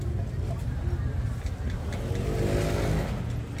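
Street traffic: a steady low rumble of road noise, with a vehicle engine passing close by, swelling to its loudest about three seconds in and then fading.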